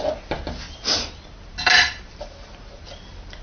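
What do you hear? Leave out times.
A stick scrapes and stirs thick wet cement mix in a silicone mixing bowl.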